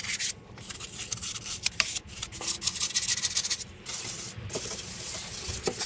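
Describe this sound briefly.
Repeated scrubbing and rubbing strokes on engine-bay surfaces, working in degreaser, over a low steady hum.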